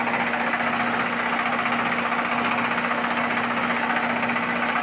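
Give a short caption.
Diesel-driven hammer mill running under load, grinding dry corn kernels into meal, with the diesel engine's knock under the grinding.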